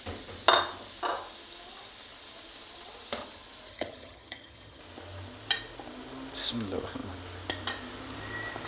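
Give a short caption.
Onion and ginger-garlic paste frying in oil in a karahi, a steady low sizzle, as chopped tomatoes are tipped in and a steel ladle stirs and scrapes against the pan. Scattered clicks and scrapes from the ladle are heard over the sizzle.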